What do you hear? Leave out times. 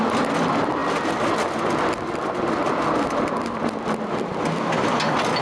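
Colossus wooden roller coaster train rolling along its track: a steady rumble with scattered clicks.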